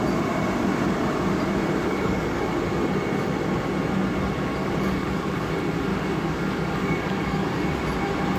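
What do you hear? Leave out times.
Vande Bharat Express electric train approaching and running through.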